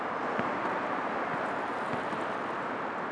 대한민국 서울특별시 서초구 우면동 - Yangjaecheon Basketball Court
A person practising basketball alone at the Basketball court, nearby Yangjaechon.
Stream flowing, basketball bouncing, nice reflection.
양재천 주변 농구장에서 농구공을 연습하는 사람의 소리.